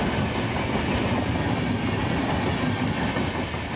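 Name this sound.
passenger train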